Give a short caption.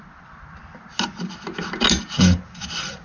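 Hand rubbing against an oak-and-epoxy bowl turning on a wood lathe, in irregular scraping strokes, over the lathe's low steady hum.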